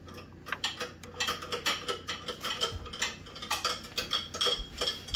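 Cutlery and dishes clinking and clattering in a kitchen sink as they are handled: a rapid run of small clicks and knocks with a ringing metallic note, starting about half a second in.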